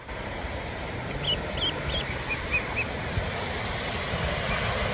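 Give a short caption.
Young ducklings peeping in many short, high calls over a steady rush of surf from waves breaking on the beach.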